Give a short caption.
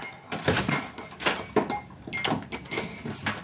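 A door opening, with a quick run of irregular knocks and clatters as people come into a kitchen.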